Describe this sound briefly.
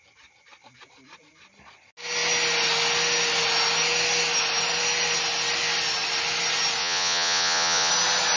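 A hand file rasping in faint, steady back-and-forth strokes over a golok machete and its carved wooden handle.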